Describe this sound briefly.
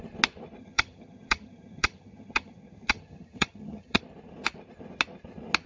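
A 2-pound rounding hammer forging a 3/8-inch square steel bar on an anvil.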